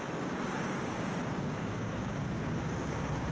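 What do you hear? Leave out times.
Tram running noise heard from inside the car as it pulls away from a stop and gathers speed, a steady rumble that grows louder and deeper, with road traffic alongside.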